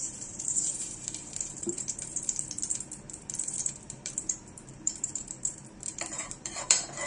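A steel spoon clinks and scrapes against an aluminium pressure cooker as lumps of solid coconut oil are knocked off into the hot pot. The clinks are irregular and come thickest near the end, over a faint high hiss as the oil starts to melt on the hot base.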